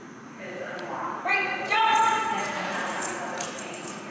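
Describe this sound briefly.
A person's voice in a large hall calling short, excited cues and encouragement to a dog running agility jumps.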